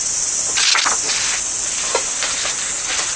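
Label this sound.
paper and crayon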